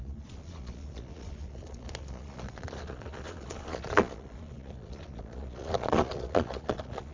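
Rustling and scraping as a pair of bound-together boxing gloves is handled and worked at, with one short sharp sound about four seconds in and a cluster of louder scrapes near the end.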